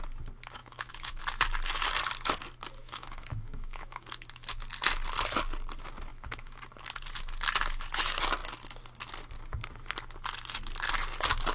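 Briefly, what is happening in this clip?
Foil wrappers of Panini Certified basketball card packs being torn open and crumpled by hand.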